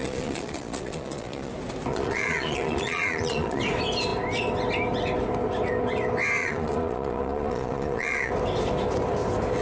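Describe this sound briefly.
Domestic pigeons.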